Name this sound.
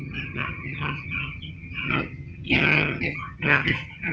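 pig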